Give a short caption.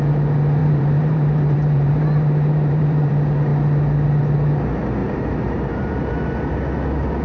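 Airbus A320 cabin noise at a window seat beside the engine: a steady rush of air and jet engine drone with a strong low hum.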